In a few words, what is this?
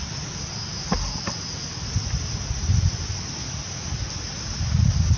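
insects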